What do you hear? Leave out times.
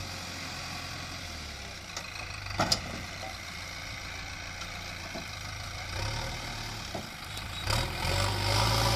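JCB 3DX backhoe loader's diesel engine running under changing hydraulic load as the backhoe bucket works in the river, its note rising and falling.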